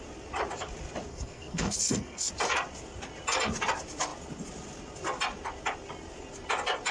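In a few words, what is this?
metal staircase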